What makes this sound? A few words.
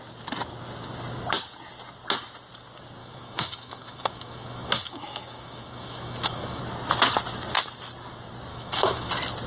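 machete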